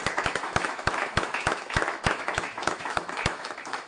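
Audience applauding, many hands clapping at once; the clapping thins out near the end.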